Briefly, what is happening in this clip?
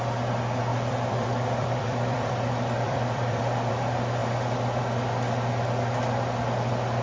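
A fan running with a steady, even hum and whoosh, with a few faint light clicks now and then.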